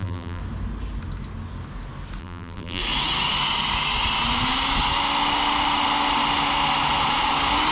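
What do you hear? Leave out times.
Benchtop drill press running, its bit boring a hole through square steel tubing.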